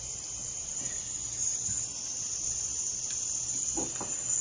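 Steady high-pitched hiss in the background, with a few faint taps and clicks from a small circuit board being handled, about two seconds in and again about four seconds in.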